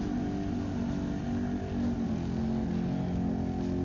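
ATV engine heard from the rider's seat, running steadily under throttle, its pitch shifting a little about two seconds in.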